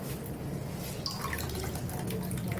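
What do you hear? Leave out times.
Water dripping and splashing back into a bowl as grated potato is squeezed out by hand, in irregular small splashes.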